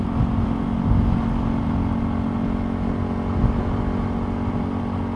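Honda Grom's 125 cc single-cylinder engine running at a steady cruise, a constant hum, with the low rumble of wind buffeting the microphone in high winds.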